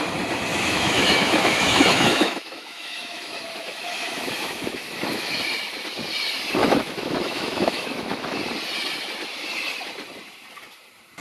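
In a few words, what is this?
commuter train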